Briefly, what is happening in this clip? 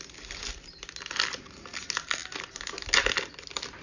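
Foil wrapper of a Panini NBA Hoops trading card pack torn open and crinkled by hand as the cards are slid out.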